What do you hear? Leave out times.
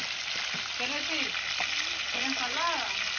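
Whole fish frying in hot oil in a cast-iron skillet over a wood fire: a steady sizzle.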